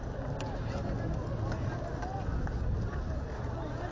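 Outdoor crowd of protesters: scattered distant shouting voices over a steady low rumble, with a sharp crack about half a second in.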